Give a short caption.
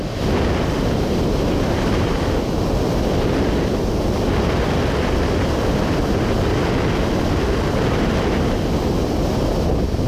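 Freefall wind rushing over the camera's microphone in a loud, steady roar.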